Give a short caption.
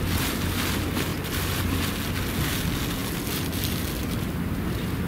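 Steady low rumble and hiss of outdoor background noise, with no distinct event standing out.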